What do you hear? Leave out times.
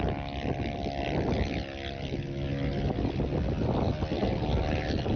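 Quad bike (ATV) engine running hard, its pitch and loudness swelling and dropping over and over as it is throttled.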